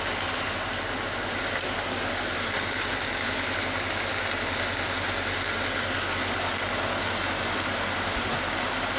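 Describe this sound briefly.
Chicken and diced onion sizzling steadily as they fry in a pot. Sharp clicks now and then as wooden chopsticks stirring them knock against the pot.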